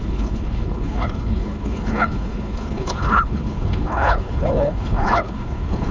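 Geese honking, a series of short calls about once a second that grow louder toward the end, over a steady low rumble of wind and riding noise on the microphone.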